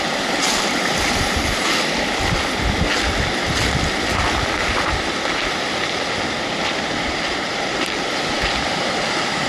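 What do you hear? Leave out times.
Lake Michigan waves breaking and washing over a rocky pebble shore in a steady surf, with wind gusting on the microphone.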